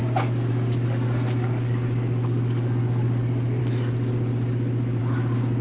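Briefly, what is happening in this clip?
Steady, loud low hum of a warship's running machinery, unchanging throughout.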